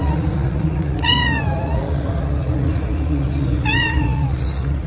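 A cat meowing: two drawn-out meows, one about a second in and one about four seconds in, each falling in pitch at the end.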